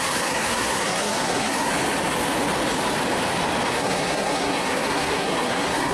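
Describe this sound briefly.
Freight train cars, mostly tank cars, rolling past close by: a steady, unbroken noise of steel wheels running on the rails.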